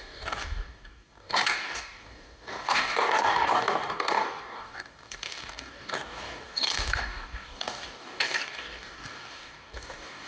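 Footsteps crunching and cracking over debris on a littered floor, densest about two and a half to four seconds in, with a few sharp cracks later.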